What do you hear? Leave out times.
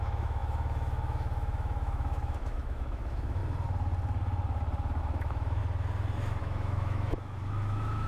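Yamaha MT-15 V2's 155 cc single-cylinder engine running steadily at low speed while the bike is ridden slowly.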